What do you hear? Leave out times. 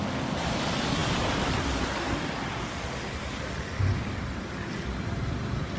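Petrol-engined walk-behind road saw cutting through asphalt.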